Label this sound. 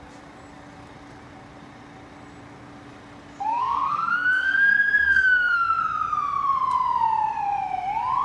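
siren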